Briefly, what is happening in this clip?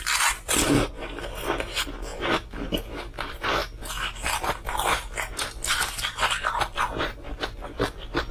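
A person biting off and chewing chunks of ice: a continuous run of sharp crunches.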